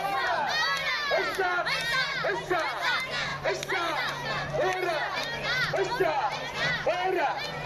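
Mikoshi bearers chanting together in rhythm as they carry a portable shrine on their shoulders, many voices shouting about twice a second without a break.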